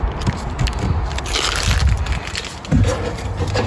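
Handling noise: faint rustling and small clicks, with one dull thump about three seconds in.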